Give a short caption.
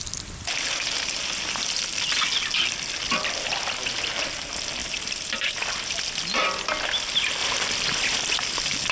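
Birds chirp now and then over a low steady rumble.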